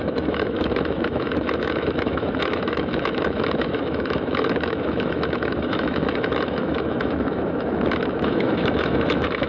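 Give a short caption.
Mountain bike rolling downhill at speed on a gravel road and dirt trail, picked up by an action camera's built-in microphone: a steady rush of riding noise with frequent clicks and rattles from the bike over the rough surface. It starts off quieter and choppy.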